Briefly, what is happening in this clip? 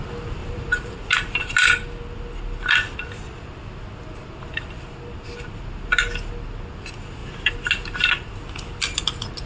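Small plastic toy cars and trucks clicking and clattering against each other in a plastic basket as they are rummaged through and handled.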